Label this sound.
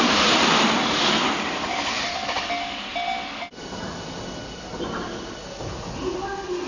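train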